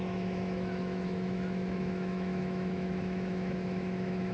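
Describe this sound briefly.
Fishing boat's outboard motor running steadily with the boat underway: an even engine drone that holds one pitch throughout.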